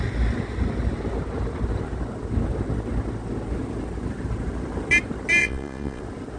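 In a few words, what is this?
vehicle horn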